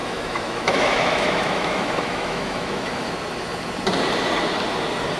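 Lindbergh electric aircraft tow tractor's drive motor running as it moves an aircraft, with a sudden surge about a second in and again about four seconds in, each fading back.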